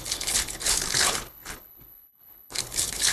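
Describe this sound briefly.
Trading card pack wrappers being torn open and the cards inside handled, pack after pack.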